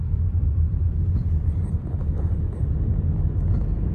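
Steady low rumble of a moving road vehicle heard from inside the cabin: engine and road noise while driving.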